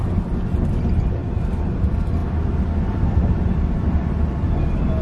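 Steady low rumble of a coach bus cruising on a wet highway, heard from inside: engine drone mixed with the hiss of tyres on the rain-soaked road.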